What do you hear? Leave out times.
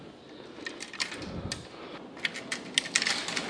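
Metal clicks and rattling from a collapsible steel scissor gate and the padlock hanging on it being handled.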